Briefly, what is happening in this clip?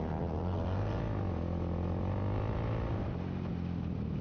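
Open 500 outlaw dirt kart engine running hard, its revs climbing and dropping again and again as it accelerates and backs off.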